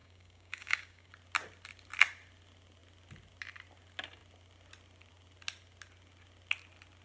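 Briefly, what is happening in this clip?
Close-miked eating of snow crab: irregular short, sharp clicks and snaps as the crab shell is picked apart, mixed with wet mouth smacks while chewing, over a faint steady low hum.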